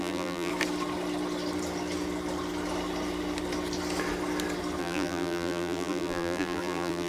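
Water trickling and bubbling in a recirculating deep water culture hydroponic system over the steady hum of a running pump, with a few light clicks of handling.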